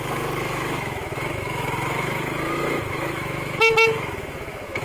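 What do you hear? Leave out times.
Motorcycle engine running under way.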